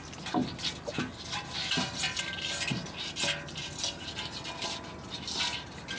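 A live crab's legs scratching and tapping on a metal basin: irregular light clicks and scrapes.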